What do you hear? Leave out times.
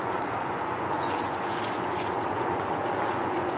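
Tennessee River water flowing and lapping, with a steady low hum underneath.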